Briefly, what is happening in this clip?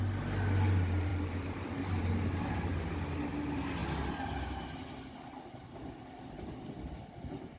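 Irish Rail 29000 class diesel multiple unit passing through the station without stopping.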